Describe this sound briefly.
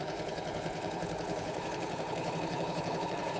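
Computerized electric sewing machine running steadily at speed, straight-stitching a seam through a layer of fashion fabric over a lining.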